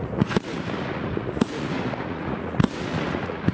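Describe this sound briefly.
Many fireworks going off at once: a steady din of distant bangs.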